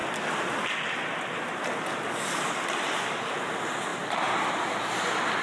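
Ice hockey play: a steady hiss of skates on the ice with sharp clacks of sticks and puck, three of them, the loudest nearly four and a half seconds in.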